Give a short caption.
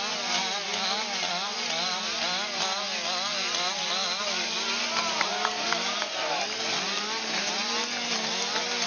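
Several chainsaws revving up and down over and over, each saw's pitch rising and dropping again with every quick cut as they limb poles studded with stick branches, the saws overlapping without a break.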